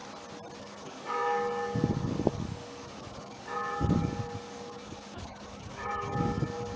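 A single church bell tolling slowly, one stroke about every two and a half seconds, each stroke ringing on and fading before the next. Low thuds come between the strokes.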